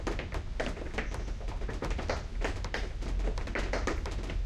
Rain in Bangkok - Windows Closed
raining, raindrops, weather